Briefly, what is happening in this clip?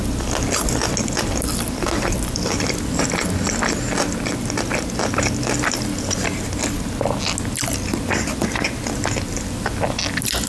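Close-miked chewing of a shrimp California roll coated in fish roe: a steady run of small wet clicks and crunches, with a few louder ones scattered through.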